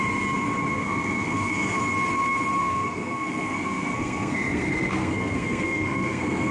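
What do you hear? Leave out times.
Petrol engine of a Daihatsu Gran Max pickup heard from inside the cabin while driving, through a 'Srigala' whistle exhaust: a high howling whistle over the engine drone that rises and falls in three short swells.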